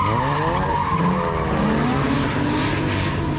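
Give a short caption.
A car drifting: its tyres screech without let-up while the engine revs rise and fall over and over.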